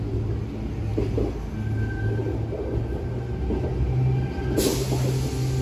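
Sydney Trains Tangara electric train running, a steady low rumble and hum with a faint high squeal. About four and a half seconds in, a higher hiss joins it.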